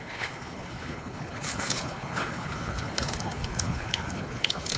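A quick run of small clicks and rustles, as of wiring being handled, over a steady low rumble.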